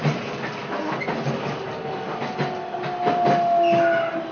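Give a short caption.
Nankai electric train heard from inside the carriage as it slows into a station. The wheels click and knock over rail joints, and the motor whine shows as a few thin tones that slowly slide in pitch over a steady running rumble.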